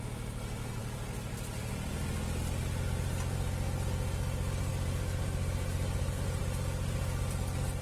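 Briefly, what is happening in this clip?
Zetor 5011 tractor's three-cylinder diesel engine running steadily under load, pulling a two-furrow plough, heard from inside the cab.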